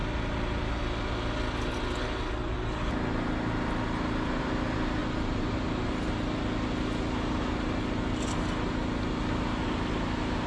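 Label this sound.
engine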